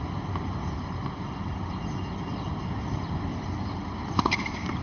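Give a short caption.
Tennis rally on a hard court.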